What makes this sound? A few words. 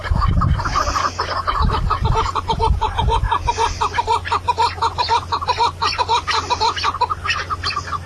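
chukar partridge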